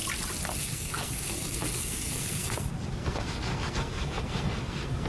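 Water running from a bathroom sink tap, a steady hiss that cuts off suddenly about two and a half seconds in, with a few light clicks and knocks.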